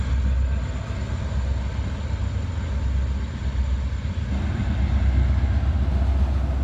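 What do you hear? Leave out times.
Freight train's diesel locomotives passing close below and sounding their air horn.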